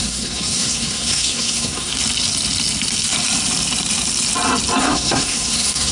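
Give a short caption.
Ribeye steak fat sizzling and spitting on a very hot cast-iron Grizzler plate.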